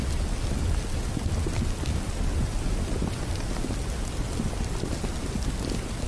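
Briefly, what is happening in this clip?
Wind in a snowstorm buffeting the microphone: a steady, loud low rumble with a fainter hiss above it.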